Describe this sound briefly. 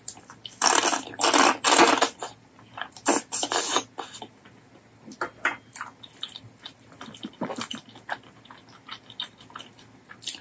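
Close-up eating sounds: a person chewing and smacking wet mouthfuls of mutton curry and rice eaten by hand, in short separate smacks and bites.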